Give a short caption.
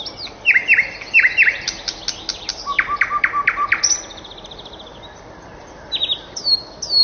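Nightingale singing.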